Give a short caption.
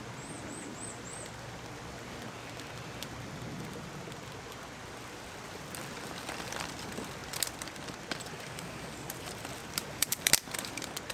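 Crackling and snapping of a newly lit birch-bark and twig fire being fed kindling by hand.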